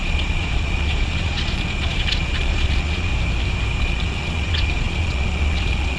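Raccoon foraging in scattered birdseed: scattered faint clicks and ticks of seeds being picked over and chewed, over a steady low hum and a thin, steady high whine.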